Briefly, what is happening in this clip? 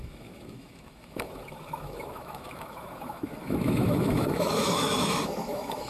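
Scuba breathing through a demand regulator underwater, with exhaled air bubbling out.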